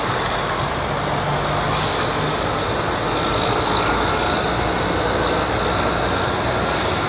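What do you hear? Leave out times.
Boeing 737-700's twin CFM56-7B turbofans running at low taxi power, a steady jet whine and rush that grows louder as the airliner comes closer.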